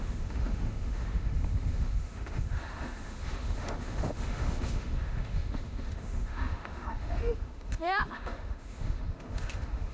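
Mountain bike being ridden fast down a dirt trail: wind buffeting the bike-mounted camera's microphone, with tyre rumble and knocks and rattles from the bike over rough ground. Near the end a short pitched sound slides sharply in pitch.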